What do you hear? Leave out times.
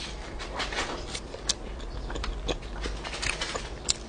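Close-miked chewing of a soft, thin-skinned mung bean pastry, with many small irregular mouth clicks.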